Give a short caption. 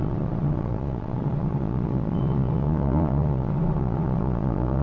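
TVS Apache motorcycle's single-cylinder engine running under way and pulling harder as the bike speeds up.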